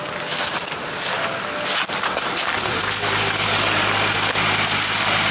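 Footsteps crunching irregularly through dry rice stubble. About halfway through, a steady low hum comes in.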